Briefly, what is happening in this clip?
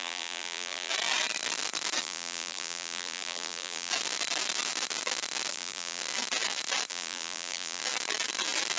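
Corded power tool cutting a deep mortise in hardwood.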